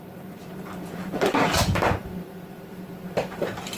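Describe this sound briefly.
A kitten scampering and pouncing after a string toy: scattered soft thumps and scrabbling of paws on a wooden floor and shaggy rug.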